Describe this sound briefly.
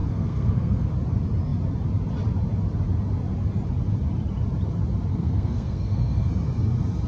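Strong wind rumbling on the microphone, mixed with the distant jet noise of an American Airlines Airbus A319-115's CFM56 engines on final approach, growing a little stronger as it nears.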